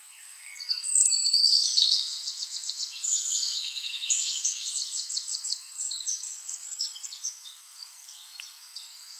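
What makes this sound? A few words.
songbird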